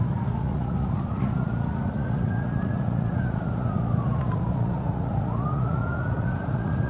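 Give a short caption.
A distant wailing siren.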